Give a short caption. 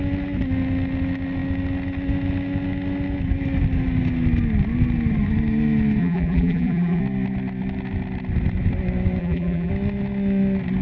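Triumph Street Triple's 675 cc inline-three engine running hard on a racetrack, heard from the bike itself.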